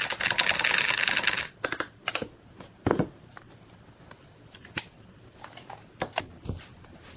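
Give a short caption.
Plastic mugs and supplement tubs being handled and set down on a wooden tabletop: scattered knocks and taps, with three longer stretches of rustling.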